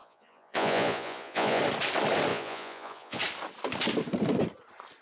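Rapid pistol fire at close range: a quick string of shots starts about half a second in and a second string follows almost at once, then several more separate shots come a little later.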